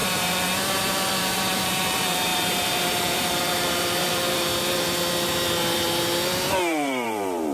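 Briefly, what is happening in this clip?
Ported Solo 681 two-stroke chainsaw with a 32-inch bar and square-ground skip chain. It is blipped a few times.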